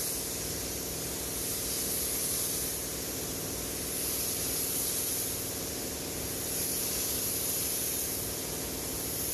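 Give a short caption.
Gravity-feed paint spray gun hissing as it sprays clear coat.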